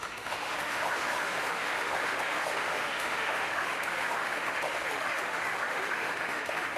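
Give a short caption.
Audience applauding.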